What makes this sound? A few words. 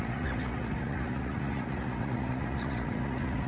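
hum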